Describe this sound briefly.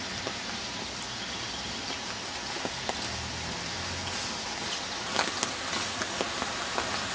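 Steady rainfall, an even hiss broken by irregular sharp taps of drops landing close by.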